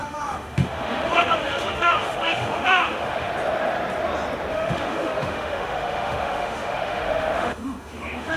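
Footballers shouting short calls to each other during a small-sided game on artificial turf, with the thump of a ball being kicked about a second in. A steady hum runs underneath.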